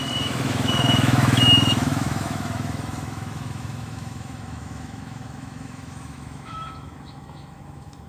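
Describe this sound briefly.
A motor vehicle passing by.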